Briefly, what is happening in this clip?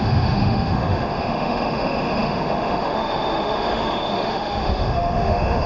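X580 quadcopter's electric motors and propellers whining in flight, heard from the onboard camera, the pitch wavering and gliding up and down as the throttle changes, over a low rumble.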